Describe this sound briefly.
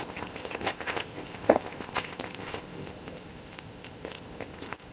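Close-miked biting and chewing of Portuguese-style egg tarts: the flaky puff-pastry shells crunch and crackle in many small clicks.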